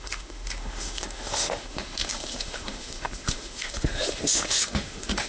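Close-miked eating sounds from two people eating curry and rice with their hands: wet chewing, lip smacks and squishing, as a string of irregular short clicks.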